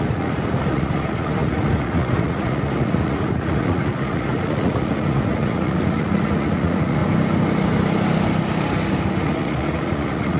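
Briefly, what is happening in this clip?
Motorcycle engine running at cruising speed, heard from the rider's position under a steady rush of wind and road noise.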